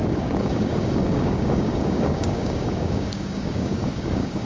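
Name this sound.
anti-aircraft gun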